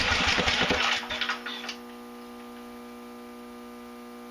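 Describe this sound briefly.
Briggs & Stratton 18.5 Intek engine running steadily on its newly installed vacuum fuel pump.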